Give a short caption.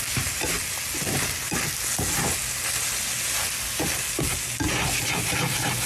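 Spinach and eggs sizzling in a nonstick frying pan while a slotted plastic spatula stirs and scrapes them around, with frequent light scrapes and taps against the pan.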